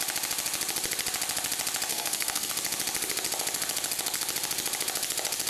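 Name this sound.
airsoft gun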